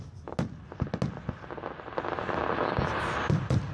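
Aerial fireworks shells bursting overhead: a run of sharp bangs, two in quick succession about three and a half seconds in, with a steady rush of noise between them in the middle.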